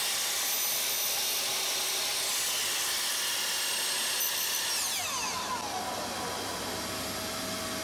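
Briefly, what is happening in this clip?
Makita slide compound miter saw running at speed as its blade is brought down for a first test cut through a newly fitted wooden zero-clearance insert.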